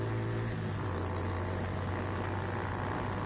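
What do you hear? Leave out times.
Yamaha Vega underbone motorcycle's small single-cylinder four-stroke engine running steadily as the bike cruises.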